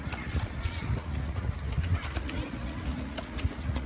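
Irregular footsteps of people walking and a child running on a paved path up to an outdoor staircase, with faint voices in the background.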